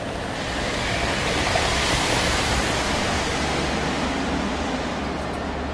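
A van passing on a cobblestone street: the tyre and road noise swells to a peak and then fades. A low steady hum continues underneath in the second half.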